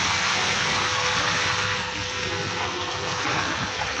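Water pouring out of a tipped metal tub and splashing across a tiled floor: a steady rushing splash that eases a little about halfway through.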